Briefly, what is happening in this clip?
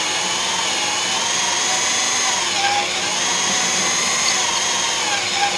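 Magnetic-base drill running a carbide annular cutter through spring steel: a steady motor whine whose pitch wavers as the cutter bites and loads.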